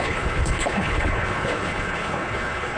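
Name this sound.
mouse clicks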